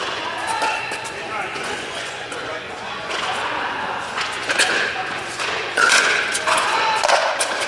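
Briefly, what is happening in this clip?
Indistinct voices echoing in a large indoor hall, broken by frequent sharp pops and bounces of pickleballs off paddles and court surfaces.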